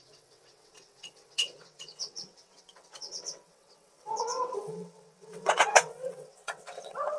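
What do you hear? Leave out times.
Ceramic mugs and dishes clinking and knocking together as they are washed by hand.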